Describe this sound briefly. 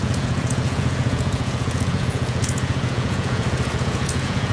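Steady low rumble of street traffic, with a knife working through pineapple rind and flesh.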